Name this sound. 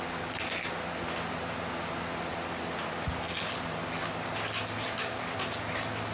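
rubbing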